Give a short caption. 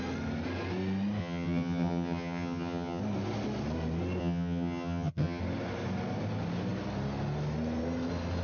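Mitjet 2.0 race cars' Renault 2.0-litre four-cylinder engines revving and accelerating, several at once, their pitch rising and falling again and again.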